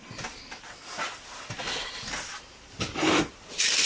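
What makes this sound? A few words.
dry leaves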